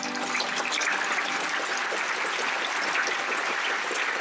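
Theatre audience applauding, steady and dense. The orchestra's last chord dies away under it in the first half-second.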